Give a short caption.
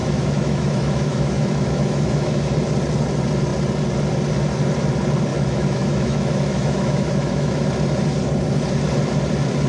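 Avro Shackleton MR3's Rolls-Royce Griffon V12 piston engines running steadily on the ground during an engine ground run, a loud, even drone with steady engine tones and no change in power.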